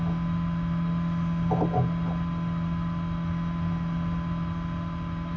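Steady low hum of a Nurture Right 360 egg incubator's fan running, with a couple of faint short sounds about two seconds in.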